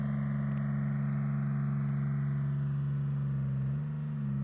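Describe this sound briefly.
Detroit Diesel 3-53 three-cylinder two-stroke diesel of a Prentice 180 log loader running steadily, its engine speed shifting down and back up a few times.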